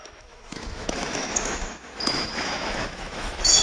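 Sneakers squeaking and feet thudding on a hardwood gym floor as basketball players run a drill, in an echoing hall. There are sharp, high squeaks about one and a half seconds in, again at two and a half seconds, and the loudest near the end.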